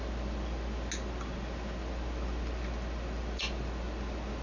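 Three short, sharp mouth clicks over a low steady hum, the loudest about three and a half seconds in: lip smacks and bites while eating a chocolate-coated bar on a stick.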